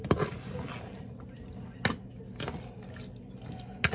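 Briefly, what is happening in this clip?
Metal fork stirring seasoned raw diced chicken in a plastic bowl.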